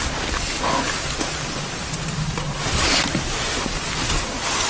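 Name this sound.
fish splashing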